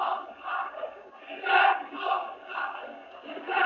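Football crowd chanting in a steady rhythm of about two shouts a second: away supporters jeering a home player after a foul.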